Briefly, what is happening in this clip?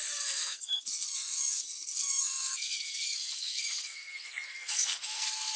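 Power grinders working steel in separate bursts.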